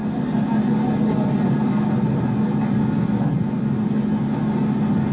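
Tour bus engine idling steadily, heard through playback speakers in a room; it dips briefly near the end.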